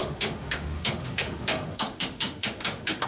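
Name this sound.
knocking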